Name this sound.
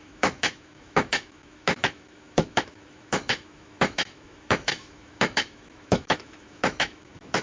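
hammer on anvil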